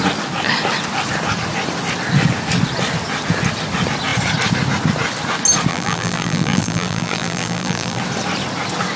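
Walking on a dirt trail: irregular footsteps and scuffs with uneven low rumbles of wind on the microphone, and a faint steady low hum near the end.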